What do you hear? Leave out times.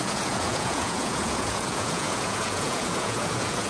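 A stream rushing and splashing over mossy rocks in a small cascade, making a steady, even rush of water.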